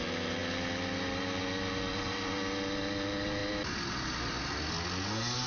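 80cc motorized bicycle engine running on the road, its pitch climbing steadily for about four seconds. After an abrupt change, a rev rises and falls near the end.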